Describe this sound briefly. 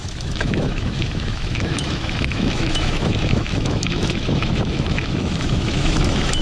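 Mountain bike riding fast down a rocky dirt trail: tyres crunching over gravel and loose stones, the bike rattling over the bumps, with wind buffeting the handlebar-mounted microphone.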